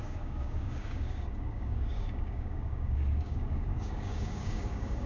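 Low, steady tyre and road rumble inside the cabin of a moving Tesla Model Y, an electric car with no engine note, with a faint steady high tone above it.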